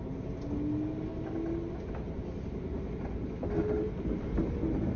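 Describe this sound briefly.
Traction motors of a JR Kyushu 103 series electric train heard from inside the motor car, whining and rising in pitch as the train pulls away and accelerates. The wheel and rail rumble grows, with a few short crackles and squeals over it.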